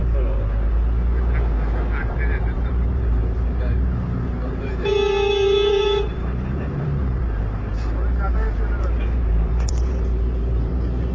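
Steady low rumble of a car driving slowly through a flooded street, heard from inside the cabin. A car horn gives one honk of about a second midway through.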